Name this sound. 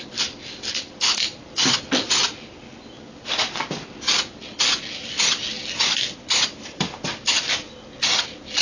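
spray can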